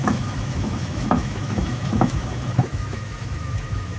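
Diced mushrooms sizzling in a frying pan while a wooden spatula stirs them and scrapes them out of the pan, with four short scrapes and clicks about a second apart.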